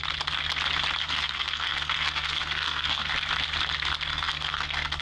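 Crowd applauding: a dense, even patter of many hands clapping.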